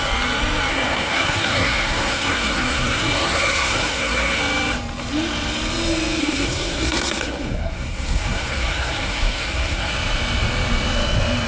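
Electric motors and gearboxes of Huina radio-controlled excavators whining as they work the boom and bucket, the pitch stepping and gliding up and down as the moves change. A short burst of rapid clicking about six and a half seconds in.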